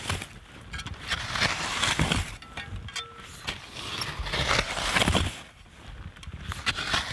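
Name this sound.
snow shovel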